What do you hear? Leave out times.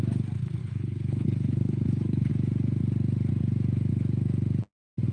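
A motorcycle engine running steadily close by, with a fast, even firing beat, as heard while riding on the vehicle.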